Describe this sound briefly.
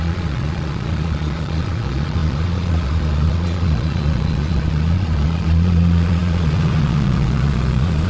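Land Rover Discovery 3 driving on a paved mountain road, heard from inside the cabin: a steady engine drone and tyre noise, the engine pitch rising and falling a little with the throttle.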